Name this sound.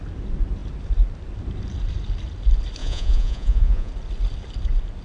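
fish splash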